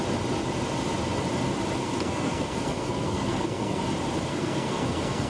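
Cessna 172 Skyhawk's piston engine and propeller running steadily, heard from inside the cockpit as a dense, unbroken drone.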